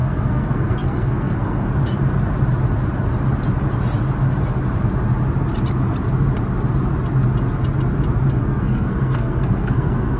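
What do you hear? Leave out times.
Steady airliner cabin noise of an Airbus A380 in flight: a loud, even rush with a low hum underneath, and a few light clicks on top.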